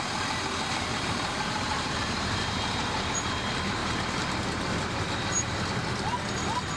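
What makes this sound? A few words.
siren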